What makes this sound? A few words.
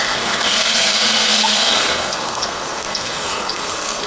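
bird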